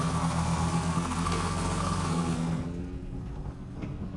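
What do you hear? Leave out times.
Toyota FJ Cruiser's V6 engine heard from inside the cabin while driving off-road, its pitch repeatedly rising and falling as the throttle comes on and off.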